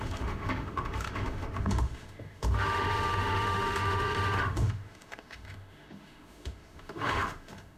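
Cricut cutting machine running: a low motor hum with small clicks, then a sudden steady whine for about two seconds from two and a half seconds in as its motors drive the carriage and mat. Near the end comes a short brush of noise as the cutting mat is handled.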